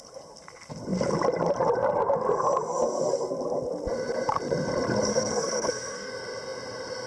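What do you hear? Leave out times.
Scuba diver breathing through a regulator underwater: three long bursts of exhaled bubbles rumbling and gurgling, with short hisses of inhalation between them.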